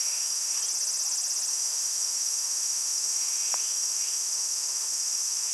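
A chorus of cicadas singing: a loud, steady, high-pitched shrill ringing that does not let up.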